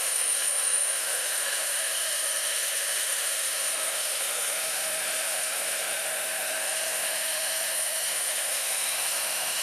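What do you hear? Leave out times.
Model gas-turbine engine and rotors of a radio-controlled scale Bell 206B JetRanger III helicopter running: a steady high-pitched turbine whine over the rotor noise.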